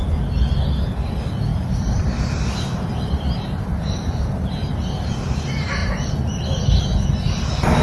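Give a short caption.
Outdoor background noise: a steady low rumble with faint, scattered bird chirps.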